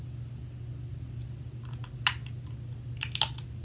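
Snow crab leg shell cracking as it is worked open: one sharp crack a little over two seconds in, then a quick cluster of cracks about a second later. A steady low hum runs underneath.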